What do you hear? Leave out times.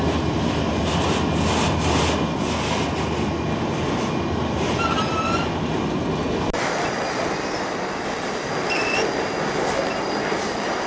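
Freight train of autorack cars rolling past: a steady rumble and rattle of steel wheels on rail.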